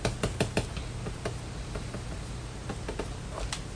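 Light clicks and taps from work at a computer drawing station: a quick run of about eight in the first second, then a few scattered ones, over a low steady hum.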